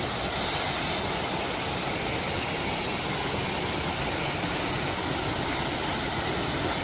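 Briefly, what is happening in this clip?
Steady rushing of a small waterfall, water spilling over a rock ledge and splashing into a pool below.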